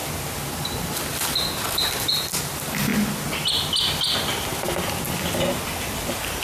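Ducklings peeping softly: a few short, high peeps, the loudest cluster about three and a half seconds in, with faint ticks and rustles as they shift about in a wicker basket.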